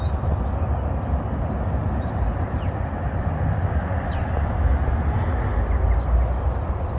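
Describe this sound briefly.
Outdoor farm ambience: a steady rushing noise with a low rumble, and faint, scattered bird chirps on top.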